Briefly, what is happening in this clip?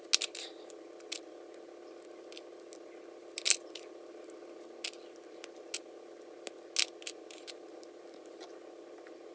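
Small Lego plastic pieces clicking as they are snapped together and set down by hand, a scattering of short, sharp clicks at irregular intervals over a steady background hum.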